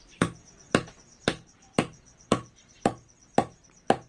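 Hand-held grinding stone striking hard hog plums (amda) on a stone sil slab: sharp, evenly spaced knocks about twice a second, eight strokes in all. The fruit is too hard to cut, so it is being smashed into pieces with the stone.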